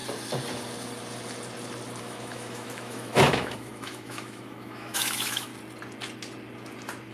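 A little water in a saucepan holding crabs, making faint liquid and dripping sounds under a steady hum. There is a brief louder rush about three and a half seconds in and a short fainter hiss about five seconds in.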